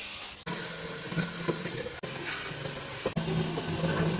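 A belt grinder's abrasive belt grinding the steel of a cleaver blade, a steady hiss over the motor's hum, as the old blade is reground in restoring it. The sound breaks off abruptly and resumes about a second in, about two seconds in and past three seconds.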